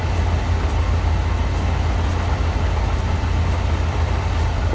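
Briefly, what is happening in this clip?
Steady low engine drone and road noise of a vehicle driving along a snowy off-road trail, heard from on board.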